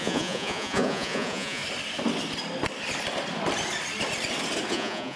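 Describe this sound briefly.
Radio-controlled monster trucks launching and racing side by side.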